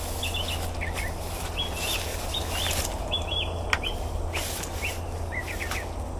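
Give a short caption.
Small birds chirping in short, quick repeated calls over a low steady hum.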